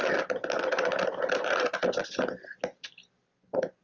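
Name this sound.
wind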